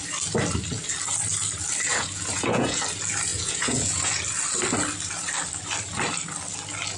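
Pieces of brain frying in hot oil in a kadai, with a steady sizzle, while a wooden spatula stirs them and scrapes the pan in a handful of irregular strokes.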